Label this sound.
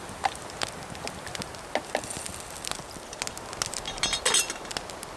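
campfire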